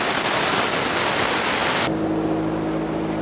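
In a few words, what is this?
gas torch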